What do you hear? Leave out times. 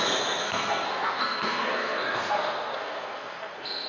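Basketball game on an indoor hardwood court: the ball bouncing as it is dribbled, with players' voices calling out, all echoing in a large gym hall.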